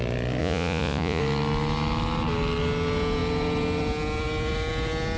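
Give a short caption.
Small-displacement motorcycle engine being ridden, its revs rising and falling again and again through the gears and throttle.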